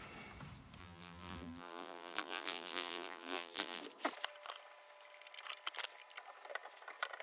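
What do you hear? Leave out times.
Irregular clicks and light knocks of a sphere wrench and metal parts being handled as a Citroen hydraulic accumulator sphere is undone.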